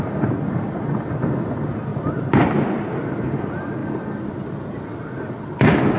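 Aerial firework shells bursting: two sharp bangs about three seconds apart, each trailing off in an echo, over a low steady background noise.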